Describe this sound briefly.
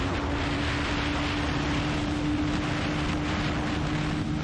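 Bajaj Pulsar NS200's single-cylinder engine at full throttle from a standing start on a top-speed run.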